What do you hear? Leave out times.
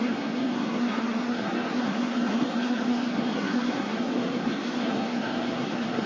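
A steady machine hum with a constant low tone over a broad hiss, unchanging throughout.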